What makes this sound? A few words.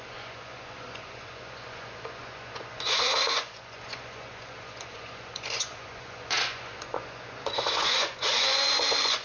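drill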